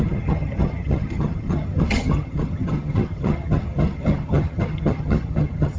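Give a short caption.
GWR Large Prairie 2-6-2T steam locomotive working away with its train, its exhaust beating in a fast, even rhythm with a steam hiss.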